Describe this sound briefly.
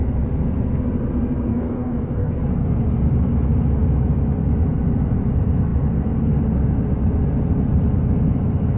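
Scania XT 560 Super's 13-litre six-cylinder diesel running low and steady while the truck is manoeuvred slowly at walking pace, heard from inside the cab.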